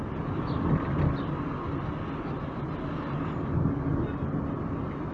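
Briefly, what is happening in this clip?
Steady engine hum and road noise from the vehicle the camera rides in as it drives along.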